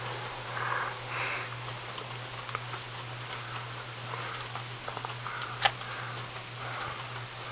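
Ceiling fan running: a low steady hum with soft, recurring whooshes of air from the spinning blades. A single sharp click about six seconds in.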